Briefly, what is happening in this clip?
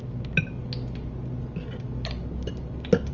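A metal fork tapping and scraping lightly against a ceramic bowl and plate while pieces are coated in flour.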